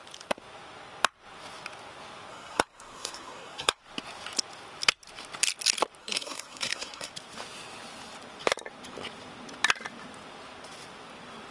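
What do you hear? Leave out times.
Hatchet splitting firewood on a wooden chopping block: a long run of sharp, irregularly spaced chops into the wood, some with the crack of a piece splitting off.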